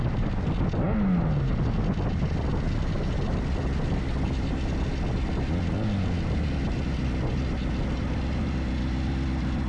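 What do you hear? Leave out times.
Sport motorcycle engine on the move.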